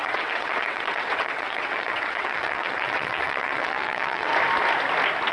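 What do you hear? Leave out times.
Audience applauding steadily with dense clapping.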